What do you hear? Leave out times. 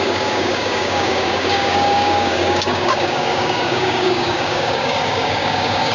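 Volvo BM 861 articulated dump truck running, a loud heavy mechanical din with repeated high squeals that wobble in pitch.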